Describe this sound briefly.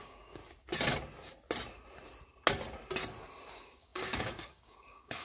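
A spatula scraping and stirring wet scrambled powdered eggs around a skillet.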